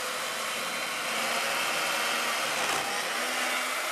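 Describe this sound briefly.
Electric chain morticer running under load, its chain cutting a mortise into a timber beam and throwing out wood chips.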